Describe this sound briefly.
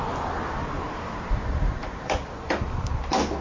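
Flush-mount bonnet catches being worked by hand to release the bonnet, a series of about six sharp plastic-and-metal clicks.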